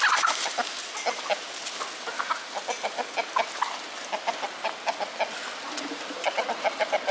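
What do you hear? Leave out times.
Chickens clucking: a steady run of short clucks.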